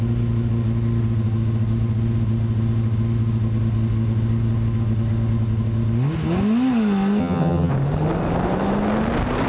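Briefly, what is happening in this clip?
Fiat 850 Spider race car's four-cylinder engine heard from the cockpit during an autocross run.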